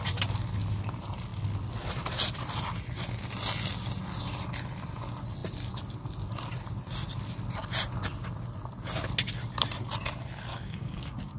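Small steel spatula scraping and clicking against a tiny steel pan as chicken and masala are stirred, in irregular strokes over a steady low hum.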